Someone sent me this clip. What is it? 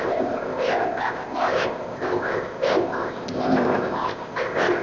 Sound effects > Animals
Dogs fighting and growling. Own record. Special effect. Sample.